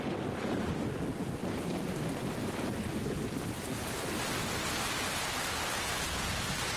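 Heavy tropical rain pouring on rainforest foliage. A low rumble of thunder runs under it through about the first half, then gives way to a steady, brighter hiss of rain.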